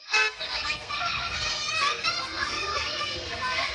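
Several children's voices chattering and shouting at once, high-pitched and overlapping. They come in suddenly just after the start, following a brief dropout.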